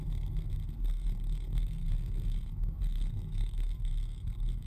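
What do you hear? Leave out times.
Car driving along a country lane, heard from inside the cabin: a steady low rumble of engine and tyre road noise.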